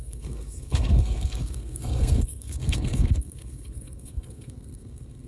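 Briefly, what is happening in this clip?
Water poured from a jug over shredded carrots in a perforated metal colander, splashing through the holes onto the ground as hands toss the carrots.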